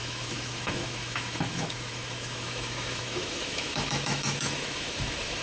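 Funnel cake batter frying in hot oil in a saucepan, a steady sizzle, while it is being flipped with a wooden chopstick and a wire spider strainer. A few light clicks of the utensils against the pan in the first two seconds, then a quick run of about five sharp taps about four seconds in.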